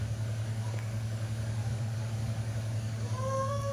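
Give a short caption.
A steady low hum.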